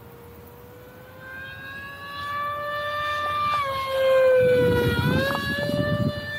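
Brushless electric motor and three-blade 5x4.5 propeller of an Eclipson Helix RC plane whining in flight. The whine grows louder as the plane comes closer, dips in pitch as it passes near the middle, then climbs again. A low rushing noise comes in under the loudest part.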